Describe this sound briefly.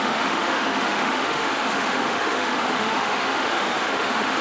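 Steady, even noise with no distinct events, which sets in just as the talking stops and holds at one level.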